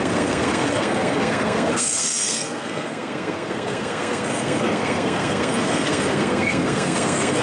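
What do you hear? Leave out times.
Intermodal freight train, double-stack container and trailer cars, rolling past close by: a steady rumble and rattle of steel wheels over the rail joints.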